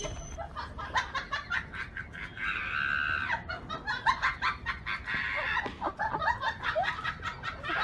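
Chickens squawking and clucking in repeated bursts, mixed with many short clattering, scuffling sounds.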